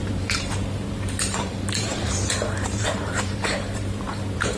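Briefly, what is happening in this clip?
Close-miked mouth sounds of chewing steamed momo dumplings: soft, wet clicks and smacks at irregular intervals.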